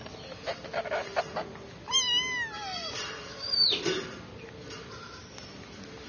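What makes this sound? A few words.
kitten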